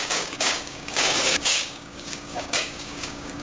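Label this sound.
paper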